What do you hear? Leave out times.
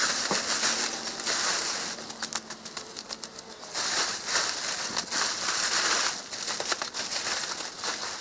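Tent rainfly fabric on a Coleman Tough Dome 2725 rustling and crinkling as it is dragged and pulled over the dome's frame.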